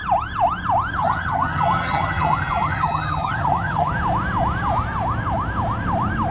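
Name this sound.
siren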